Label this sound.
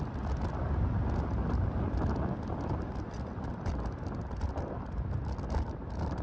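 wind noise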